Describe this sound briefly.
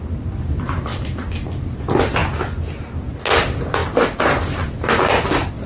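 Brown pattern paper crinkling and crackling as it is pinched and folded by hand into darts, in scattered crackles.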